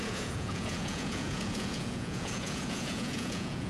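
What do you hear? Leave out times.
Double-stack intermodal train's well cars rolling past close by: a loud, steady rumble of steel wheels on the rails.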